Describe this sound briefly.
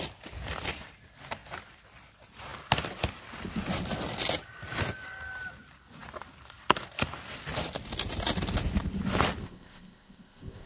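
Irregular tearing, snapping and rustling of leafy vegetables being picked and handled by hand, with many sharp crackles.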